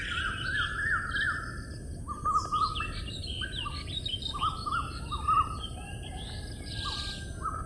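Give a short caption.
Small birds chirping in short, repeated calls, several at once.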